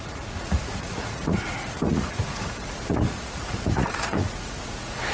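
Hinged carpeted deck panel on a jon boat being pressed and knocked down onto its metal frame and wooden battens, making several hollow thumps with a short ring, spaced irregularly about half a second to a second apart.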